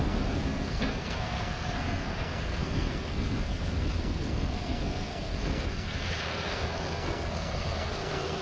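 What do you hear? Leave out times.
Takeuchi TB260 compact excavator's diesel engine running steadily with a high steady whine over it, while its bucket scrapes and spreads gravel.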